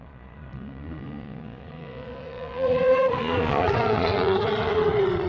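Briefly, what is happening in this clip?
1994 Ferrari Formula 1 car's V12 engine coming up and passing close by at speed.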